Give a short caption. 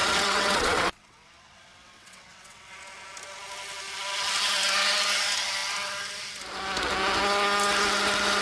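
Model locomotive's motor and gears whining as it runs fast along the track.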